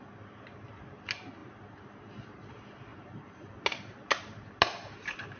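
Sharp plastic clicks from a small Essager cable-adapter storage box: one click about a second in, then three loud snaps about half a second apart near the end, followed by a few lighter clicks, as an adapter is pressed into its slot and the hinged lid is snapped shut.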